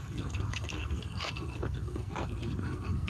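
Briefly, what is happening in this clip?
Rabbit scrabbling at loose soil at its burrow mouth: faint irregular scratches and small clicks, over a low steady rumble.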